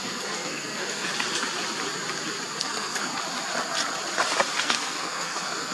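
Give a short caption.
Steady outdoor ambience: an even, high insect drone over a constant hiss.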